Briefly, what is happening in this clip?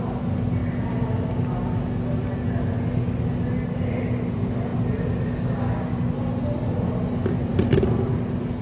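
Steady electrical hum with faint voices in the background.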